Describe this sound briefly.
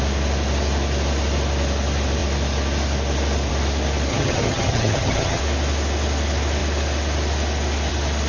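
Large band sawmill running steadily with a deep, even hum while a trembesi log is sawn through.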